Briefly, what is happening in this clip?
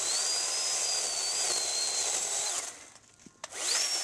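Oregon PowerNow 40-volt battery chainsaw cutting into a small tree trunk. Its electric motor whines high, the pitch dipping and recovering as the chain bites into the wood.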